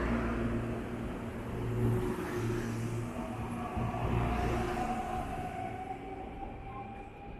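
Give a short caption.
Electric commuter train (CPTM Line 8-Diamante EMU) pulling out of the station.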